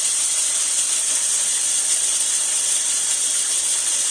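Small electric food processor running steadily, its blade grinding corn flakes into crumbs with a loud, even, hissy whir.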